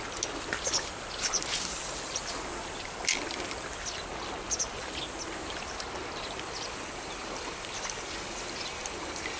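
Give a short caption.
River water running over a shallow riffle.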